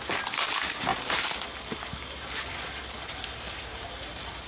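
Hand-held spray bottle squirting onto a mangy dog's skin: several short hissing sprays in the first second and a half, the loudest a little over half a second in, then faint rustling.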